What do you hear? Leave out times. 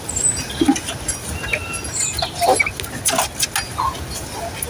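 Coturnix quail dust-bathing in a dish of sand, faint over near silence: scattered soft clicks and short scratchy rustles.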